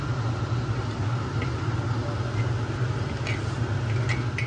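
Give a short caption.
Metal spoon clinking and scraping against a steel kadai.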